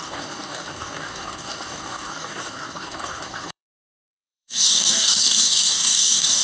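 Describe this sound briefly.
Water running and splashing: water poured from a cup into a pan of cooked ground chicken and onions, a steady rush.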